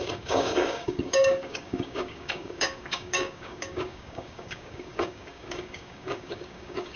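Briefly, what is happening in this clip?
A person eating a bowl of ramen noodles.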